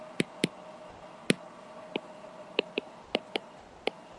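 Stylus tip tapping on a tablet's glass screen while handwriting, about a dozen irregular sharp clicks, over a faint steady hum.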